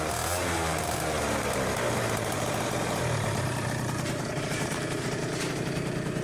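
Gilera DNA two-stroke scooter engine with a Stage 6 Pro Replica expansion exhaust, revved briefly in the first second or so and then idling steadily, gradually a little quieter.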